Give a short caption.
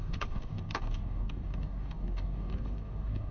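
Car cabin noise while driving.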